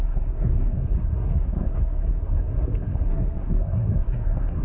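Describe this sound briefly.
Car driving slowly over a slushy, snow-covered road, heard from inside the car: a steady low rumble of engine and tyre noise.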